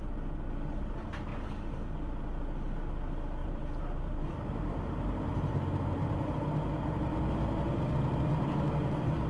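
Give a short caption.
Mercedes-Benz Citaro city bus's rear-mounted diesel engine idling at a stop, a steady rumble with a few sharp clicks.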